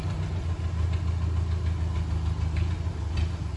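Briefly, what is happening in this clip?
An engine running steadily with a deep, loud hum.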